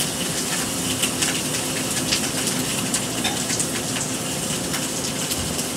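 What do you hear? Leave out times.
Chicken breast frying in a hot pan: a faint, steady sizzle with many small crackles and pops, over a steady low hum.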